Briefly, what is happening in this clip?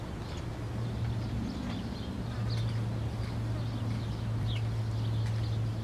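Rural ambience: scattered short bird chirps over a steady low hum.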